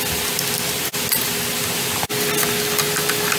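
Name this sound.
handling parts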